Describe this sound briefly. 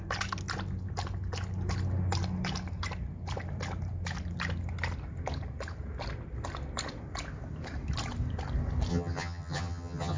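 A poodle lapping water from a shallow plastic paddling pool.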